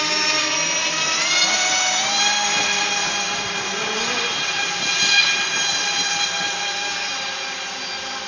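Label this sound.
RC model motor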